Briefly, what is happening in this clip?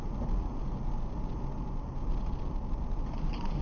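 Steady road and engine rumble of a moving car, heard through a dashcam.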